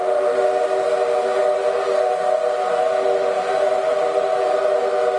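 Steam whistle of the D51 498 steam locomotive sounding one long, steady blast as the train pulls out, fading near the end.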